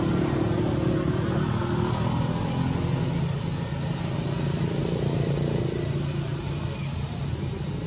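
Steady low rumble of a running engine.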